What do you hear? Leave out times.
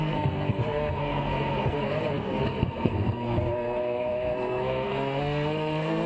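Porsche GT3 R race car's flat-six engine heard from inside the cockpit at racing speed.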